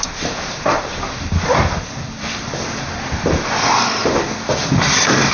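Light household knocks and clatters, such as kitchen drawers, cupboards or dishes being handled, about five separate bumps, the sharpest near the end.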